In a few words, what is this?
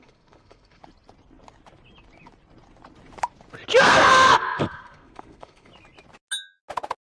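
whinny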